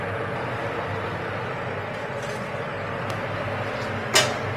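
Steady hum of commercial kitchen ventilation, with a short clatter of cookware about four and a half seconds in.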